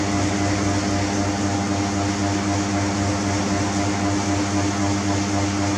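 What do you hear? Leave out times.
Steady machine hum holding a few fixed pitches over an even hiss.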